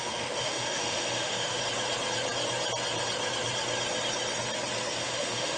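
Atlas 10-inch metal lathe running slow under power feed while a homemade boring bar cuts the bore of a motorcycle cylinder: a steady cutting noise over the machine's hum. It is cutting well, with no chatter.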